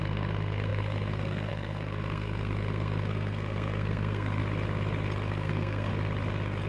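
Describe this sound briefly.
Diesel engine of a Komatsu PC210LC excavator running steadily under load as it drives a rotary screening bucket sifting soil: an even, unbroken hum with a strong low drone.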